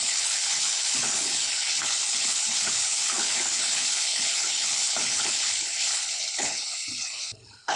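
Green peas, chopped green capsicum and onion sizzling in hot oil in a metal pan while being stirred with a steel spoon, with scraping against the pan through the sizzle. The sizzling drops away abruptly near the end.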